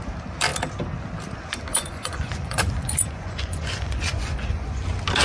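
A bunch of keys jangling and clicking in the cab-door lock of a JCB 3DX backhoe loader as the door is unlocked, with a few sharp clicks spread over several seconds. A louder click comes near the end.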